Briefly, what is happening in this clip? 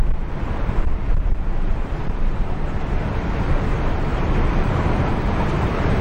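Twin-engine jet airliner on final approach to landing, its engines a steady rushing noise.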